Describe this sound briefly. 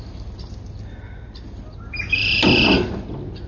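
Allis-Chalmers 20-35 tractor being hand-cranked without starting.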